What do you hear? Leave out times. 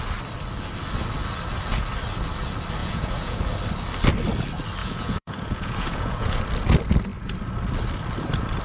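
Wind rushing over a handlebar-mounted camera microphone on a moving road bicycle, with a few sharp knocks.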